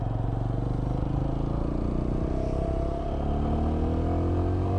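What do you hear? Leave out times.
TVS Apache 200 motorcycle running under way.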